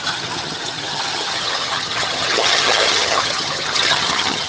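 Shallow floodwater swishing and splashing as a bicycle's wheels and a rider's feet move through it. It grows louder a little past halfway, then cuts off abruptly near the end.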